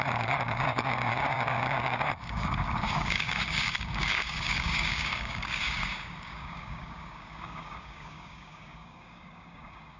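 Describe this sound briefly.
Race boat engine running hard with water spray and wind rushing past.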